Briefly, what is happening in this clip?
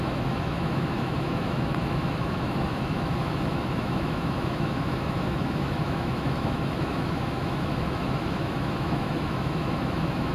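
Diesel railcar heard from inside the passenger cabin as it pulls out of the station: a steady low engine hum mixed with the rolling noise of wheels on rail.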